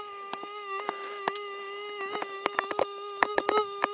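Minelab metal detector's threshold hum: a steady buzzing tone holding one pitch, with a scatter of sharp clicks in the second half.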